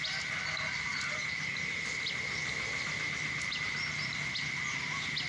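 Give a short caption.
Small birds chirping in short, scattered calls over a steady high-pitched drone that runs throughout.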